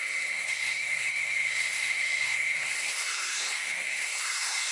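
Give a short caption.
Tamiya TGX radio-controlled car's small nitro (glow) engine running and being revved in repeated throttle blips.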